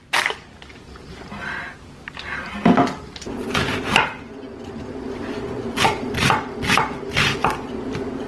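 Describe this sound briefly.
Knife chopping onion and zucchini on a wooden cutting board: sharp knocks of the blade on the board, now single, now in quick runs, over a steady low hum.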